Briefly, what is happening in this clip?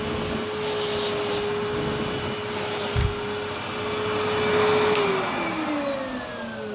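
1998 Numatic Henry vacuum cleaner running steadily with a humming whine, its well-used motor a wee bit grumbly.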